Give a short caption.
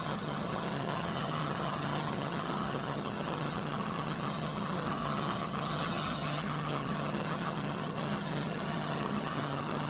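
Engine of a small wheat and rice reaper machine running steadily.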